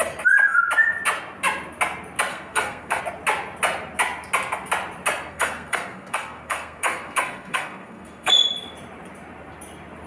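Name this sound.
lory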